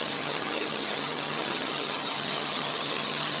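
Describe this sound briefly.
Small grain flour mill machine running and milling grain: a loud, steady whirring hiss from the motor and grinding.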